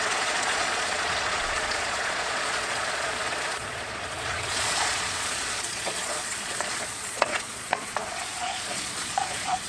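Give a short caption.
Sliced hot dogs sizzling in a cast iron skillet.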